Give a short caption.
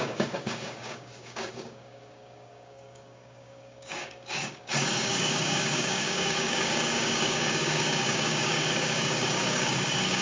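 A few handling knocks and clicks.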